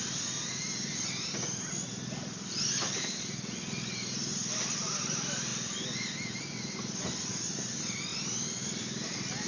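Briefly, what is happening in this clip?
Radio-controlled race cars lapping a dirt oval: a pack of high-pitched motor whines that keep rising and falling as the cars accelerate, lift and pass by.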